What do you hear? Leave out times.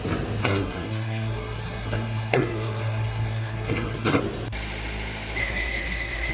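Self-loading concrete mixer truck's engine running steadily while its hydraulics tip the loading bucket and lift the drum.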